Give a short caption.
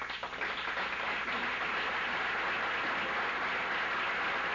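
Audience applauding.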